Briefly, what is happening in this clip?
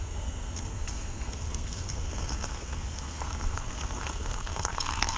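Coffee poured from a moka pot in a steady stream into a metal mug.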